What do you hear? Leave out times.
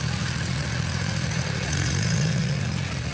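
Car engine idling steadily.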